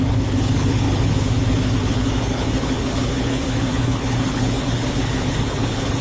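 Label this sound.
car engine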